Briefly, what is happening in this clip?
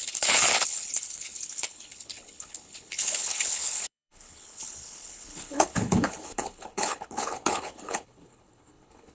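Hot oil sizzling in an aluminium kadai.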